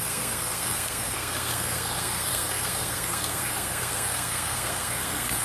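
A steady low mechanical hum, like a motor running, continuing evenly and growing slightly louder about half a second in.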